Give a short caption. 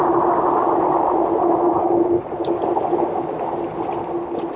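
Electric bike riding along.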